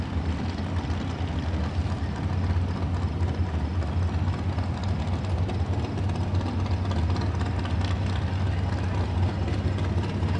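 Steady low rumble of distant motors running, under faint outdoor background noise.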